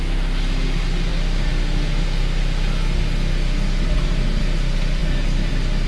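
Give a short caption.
Steady low mechanical hum with a few faint held low tones underneath an even background hiss.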